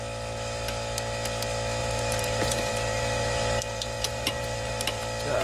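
Scattered light metallic clicks and taps of a socket and swivel working on coil-pack bolts in a truck's engine bay, over a steady mechanical hum.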